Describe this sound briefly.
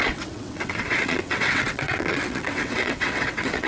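Paint pen tip scratching over the painted surface of a globe as letters are written: faint, irregular short strokes.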